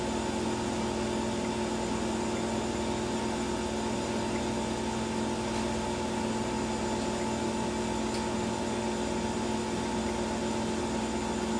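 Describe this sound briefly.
Steady electrical mains hum, several pitches held level without change.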